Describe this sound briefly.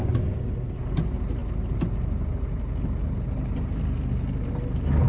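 Scania 114G 380's 11-litre inline-six diesel idling, heard from inside the cab.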